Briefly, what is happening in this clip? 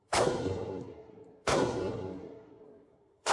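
Springfield Armory Saint Edge PDW AR pistol firing .223 rounds semi-automatically in an indoor range.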